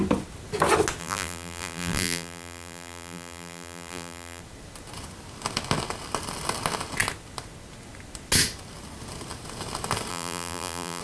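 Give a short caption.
Small clicks and taps of hands handling a steel mesh wick and a disposable lighter.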